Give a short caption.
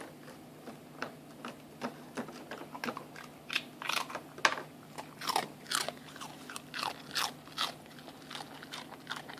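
Shiba Inu crunching and chewing a senbei rice cracker, the hard cracker cracking in irregular sharp crunches.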